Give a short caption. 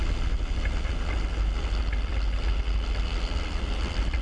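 Helicopter in low flight, heard from a camera mounted on its outside: steady engine and rotor noise mixed with heavy wind rush.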